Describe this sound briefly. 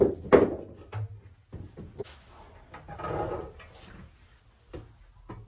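A quick run of loud knocks and clatter.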